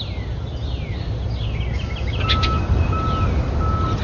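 Small birds chirping over a steady low outdoor rumble. From about halfway, a series of short, evenly spaced beeps, about one and a half per second.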